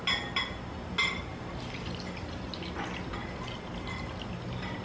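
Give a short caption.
Water poured from a drinking glass into a container of sugar and salt.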